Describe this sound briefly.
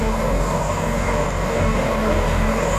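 JCB 3DX backhoe loader's diesel engine working under load as the front bucket is driven into a soil heap, louder at higher revs.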